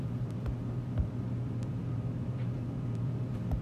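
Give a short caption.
Steady low hum under the recording, with about half a dozen faint taps of a stylus on the tablet screen.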